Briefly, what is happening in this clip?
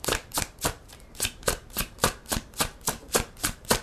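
A deck of tarot cards being shuffled overhand from hand to hand.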